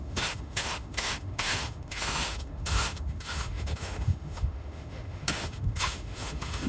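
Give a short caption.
Trowel and wooden tamper scraping and packing a stiff, crumbly concrete mix.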